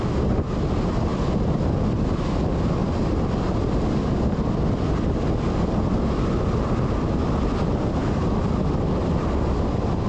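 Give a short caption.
Steady, low wind noise on a microphone mounted on top of a MAN 4x4 truck's cab while the truck drives along a sealed road, with the truck's running noise mixed underneath.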